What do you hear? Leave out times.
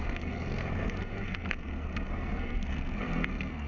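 A pit bike's small single-cylinder four-stroke engine runs hard as the bike is ridden around a dirt track, its revs rising and falling with the throttle. Occasional knocks come through as the bike goes over bumps.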